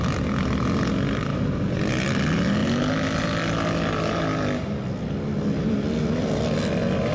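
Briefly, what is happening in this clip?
Several racing quads with engines over 450 cc revving hard around a dirt track, their pitches rising and falling as riders accelerate and back off.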